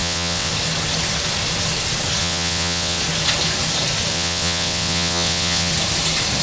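Bacon sizzling in a frying pan, a steady even hiss, with a steady low hum underneath.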